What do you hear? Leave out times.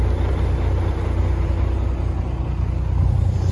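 MAN 26.510 tipper's diesel engine idling with a steady low hum.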